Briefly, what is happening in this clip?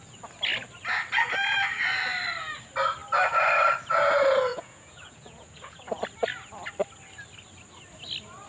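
Gamefowl roosters crowing.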